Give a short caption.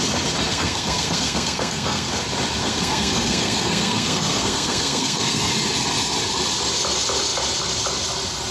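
Express train of LHB coaches running past at speed.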